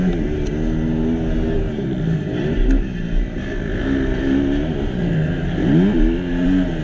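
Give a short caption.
Onboard sound of a Kawasaki 250 KX-F motocross bike's four-stroke single racing, the engine pitch climbing and dropping over and over as the rider accelerates, shifts and backs off for corners, with other motocross bikes running close by.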